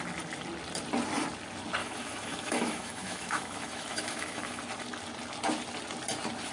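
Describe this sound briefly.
A spoon stirring chicken curry as it simmers in the juices released by the chicken, with a faint steady simmer under about six sharp clinks of the spoon against the pan.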